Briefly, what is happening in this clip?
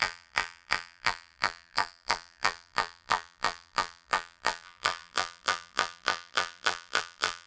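Hammer driving nails through a stick into wooden planks.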